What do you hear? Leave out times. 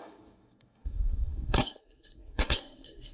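Stoeger STR-9C 9 mm pistol fired two-handed: five sharp shots, each with a short ringing tail, unevenly spaced, the last two almost on top of each other.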